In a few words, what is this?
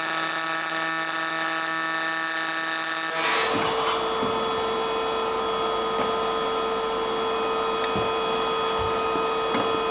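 MIG welder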